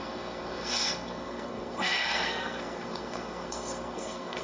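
Hand scooping and scattering grated cheddar from a stainless steel mixing bowl: soft rustles, with a brief squeaky rub against the steel about two seconds in and a few light clicks near the end.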